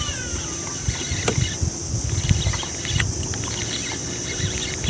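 Water slapping against the hull of a small boat, with uneven low buffeting. There is one sharp click about one and a half seconds in and scattered light ticks as the rod and spinning reel are worked.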